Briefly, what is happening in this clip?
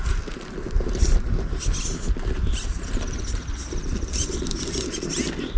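FTX Ravine RC rock crawler climbing a rock face: its electric drive whines faintly in two stretches, over clicks and crackles of tyres and stones on the rock. Wind rumbles on the microphone throughout.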